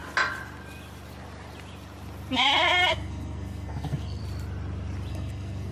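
A sheep bleats once, a single call of about half a second roughly two and a half seconds in.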